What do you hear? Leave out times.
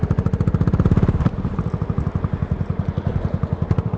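Yamaha SR400's single-cylinder four-stroke engine through a Goods tapered cone slip-on muffler, running under way.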